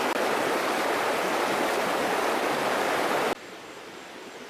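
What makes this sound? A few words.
machete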